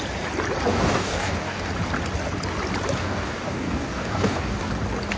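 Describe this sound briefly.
Creek water rushing steadily over a shallow riffle, heard close to the water's surface.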